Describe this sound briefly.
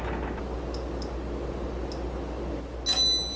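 Countertop toaster oven.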